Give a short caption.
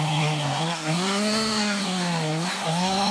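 Gasoline chainsaw cutting into a red oak trunk behind the felling notch.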